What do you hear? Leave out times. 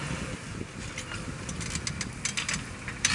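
New Holland T7 270 tractor's six-cylinder diesel engine running under load while pulling a Lemken EurOpal reversible plough.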